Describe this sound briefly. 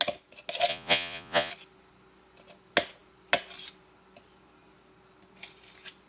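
Grated cauliflower being tipped and scraped out of a plastic bowl into a stainless steel skillet.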